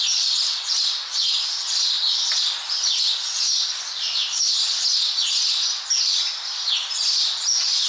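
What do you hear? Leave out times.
Many small birds chirping at once: a dense, unbroken chorus of short, high chirps over a faint hiss.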